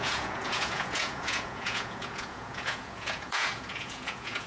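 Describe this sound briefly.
Irregular clicks, taps and rattles of small kit parts and plastic component boxes being handled on a workbench.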